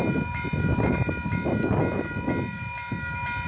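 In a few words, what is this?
crossing bell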